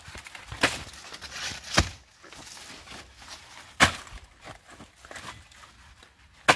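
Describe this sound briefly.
Irregular sharp snaps and crunches of dry plant material breaking, about a dozen spread unevenly through the stretch.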